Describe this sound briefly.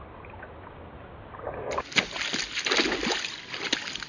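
An angler in waders slips and falls into a shallow, rocky river, landing on his fly rod.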